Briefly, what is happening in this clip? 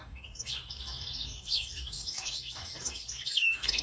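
European goldfinch singing: long runs of rapid twittering and tinkling trills, broken by a few short pauses.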